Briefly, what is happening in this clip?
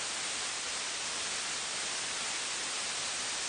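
Steady hiss of static from an RTL-SDR receiver demodulating wideband FM with no station present: interstation noise as it is tuned across empty frequencies. The hiss is even and unbroken and sits mostly in the upper register.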